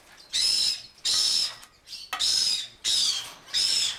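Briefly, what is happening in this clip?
Channel-billed toucan bathing in a shallow water bowl.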